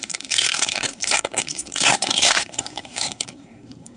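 Foil trading-card pack wrapper crinkling and tearing as it is ripped open by hand, in a run of rustling bursts lasting about three seconds and loudest about two seconds in.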